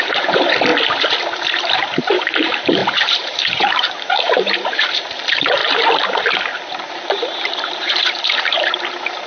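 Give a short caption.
Canoe paddle strokes in lake water: the blade dipping and pulling, with splashing and dripping at irregular intervals.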